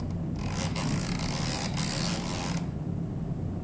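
A 70-degree ultrasonic angle probe scraping over an SDH calibration block as it is moved to find the peak echo from the drilled hole, a rasping scrape from about half a second in until nearly three seconds. A steady low hum runs underneath.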